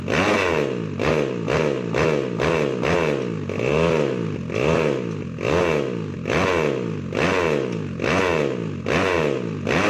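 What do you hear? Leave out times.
Kawasaki KLX dirt bike with a 240cc bore-up single-cylinder four-stroke engine, revved on the stand.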